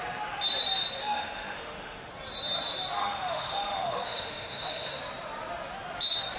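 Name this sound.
whistle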